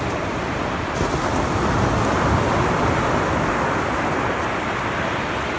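Ocean surf washing onto the beach, with wind rushing on the microphone; the wash swells a little about two seconds in.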